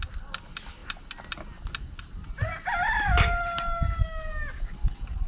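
A rooster crowing once: a single drawn-out call of about two seconds, starting about two and a half seconds in and sagging slightly in pitch before it cuts off. Before it, a scatter of short sharp clicks.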